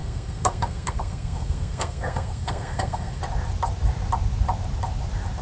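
Irregular light metallic clicks and ticks of a screwdriver working the Torx screw that clamps the choke cable on a small-engine carburetor, with the parts being handled, over a steady low rumble.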